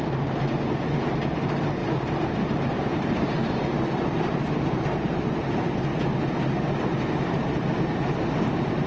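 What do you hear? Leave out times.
Workboat's diesel engine running with a steady, unchanging rumble as the boat moves slowly past.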